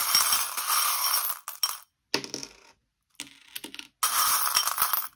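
Small metal charms jingling and clinking as they are shaken and cast: two longer stretches, at the start and about four seconds in, with short bursts between.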